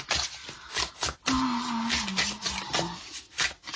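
A deck of tarot cards being shuffled by hand, overhand style: an irregular run of quick, soft card taps and slides as packets are lifted off and dropped back onto the deck.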